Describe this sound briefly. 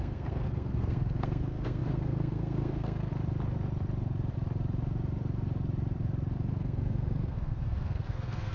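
Small motorcycle engine running steadily while riding, with rattle and road noise.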